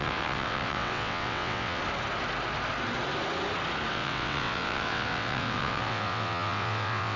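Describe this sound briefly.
Diesel farm tractor engines running as a line of tractors drives past.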